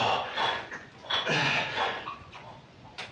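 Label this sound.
breathing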